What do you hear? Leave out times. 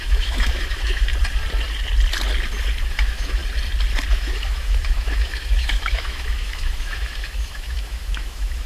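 Kayak being paddled: the paddle blades dip and drip water in spells of strokes, with a few short knocks, over a steady low rumble.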